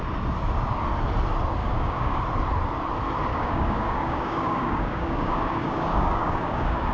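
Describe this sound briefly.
Wind rumbling on the microphone of a moving bicycle, over steady road noise from freeway traffic just beyond the fence.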